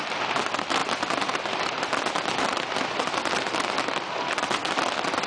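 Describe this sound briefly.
A dense fireworks barrage: many aerial shells bursting in quick succession, heard as a continuous crackling with no let-up.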